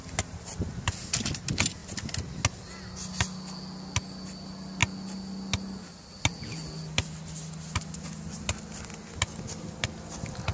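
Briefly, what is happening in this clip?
Football being juggled.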